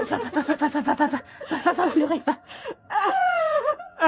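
Women laughing in quick, pulsing bursts. About three seconds in, one voice lets out a long cry that falls in pitch.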